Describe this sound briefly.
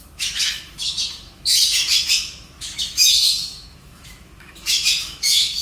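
Lovebird chicks calling: short, harsh, raspy squawks repeated in clusters with brief pauses between them.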